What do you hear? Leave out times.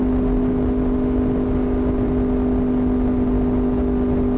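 Aprilia RSV4 RF's V4 engine through an SC-Project CRT exhaust, running at a steady cruising pitch under heavy wind rush on the on-board microphone.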